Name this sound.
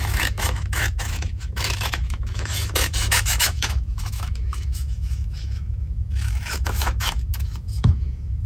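scissors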